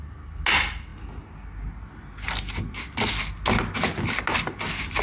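A single sharp crack about a second in, then a metal spoon stirring crushed clay powder and grit in a glass bowl, with irregular scraping and clinking against the glass.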